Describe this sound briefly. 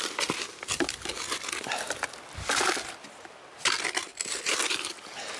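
Shovel digging into mossy creek-bank turf and partly frozen soil: the blade crunches and tears through roots and earth in repeated strokes.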